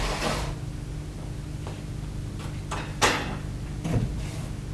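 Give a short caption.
Handling noises from unpacking a mini tiller.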